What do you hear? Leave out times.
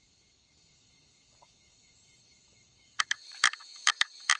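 Steady high chirring of night insects.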